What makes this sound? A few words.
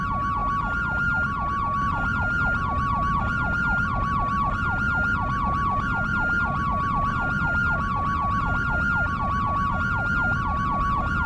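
ambulance siren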